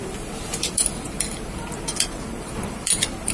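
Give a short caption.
Light, irregular clicks and clinks of a small glass bowl and spoon against a pan as salt and ginger garlic paste are added to raw chicken, about a dozen sharp ticks in all.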